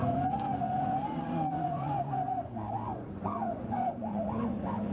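A small pickup truck's engine revving hard while its wheels spin in mud. A higher whine wavers quickly up and down over a steady lower engine note.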